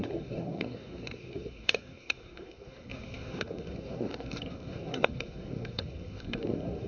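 Mountain bike rolling over a dirt singletrack: a steady rumble of tyres on the trail with irregular sharp clicks and rattles from the bike over bumps, the sharpest two about one and a half seconds in.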